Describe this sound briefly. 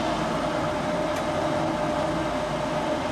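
Draft inducer motor of a Goodman gas furnace running with a steady drone during the ignition sequence, while the hot surface igniter heats and the gas valve has not yet opened.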